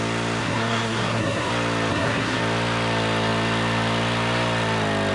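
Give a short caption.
Small portable gasoline engine-driven water pump running steadily, pumping water out of a flooded sailboat's hull.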